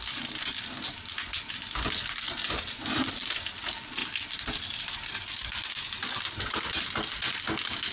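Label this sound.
frying pan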